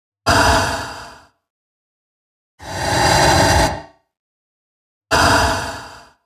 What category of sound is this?
Sound effects > Human sounds and actions